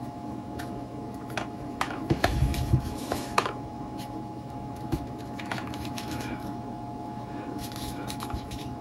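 Plastic body and folding arm of a DJI Osmo Mobile 3 smartphone gimbal being handled: faint scattered clicks and rubbing, with a short run of louder knocks and rustling about one and a half to three seconds in.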